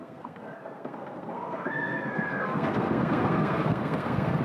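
Wooden roller coaster train rumbling down a drop, with wind buffeting the microphone, growing steadily louder through the first three seconds. A high held cry rises and falls about two seconds in.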